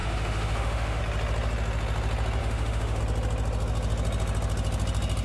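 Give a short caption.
Swaraj 724 FE tractor's two-cylinder diesel engine running steadily as it pulls a tine cultivator through the soil.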